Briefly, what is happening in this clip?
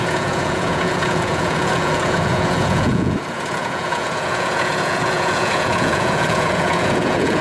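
Kubota DC-93 rice combine harvester running under load as it cuts and threshes rice: steady diesel engine and machinery noise with several held tones.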